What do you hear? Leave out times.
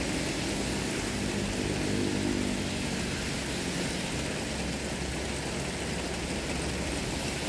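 Heavy rain falling steadily, with cars driving past on the wet road.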